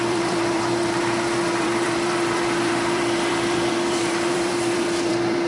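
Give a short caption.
Flatmaster drum sander running with a steady hum.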